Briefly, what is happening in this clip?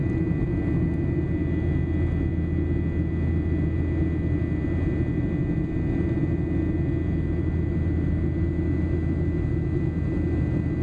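Steady drone of a Boeing 737-800/900 airliner in flight, heard inside the passenger cabin. The low noise of airflow and its CFM56-7B turbofan engines carries a faint, steady high whine.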